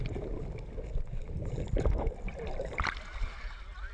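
Muddy water sloshing and gurgling, heard muffled and rumbling with the microphone under the water, as a person is pushed through a flooded tunnel; a couple of sharp knocks about two and three seconds in.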